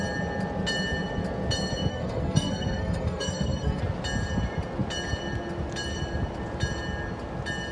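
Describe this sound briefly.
Great Northern F7 diesel locomotive running.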